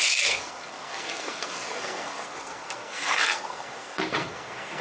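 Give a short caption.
Hands handling a pine board and tools.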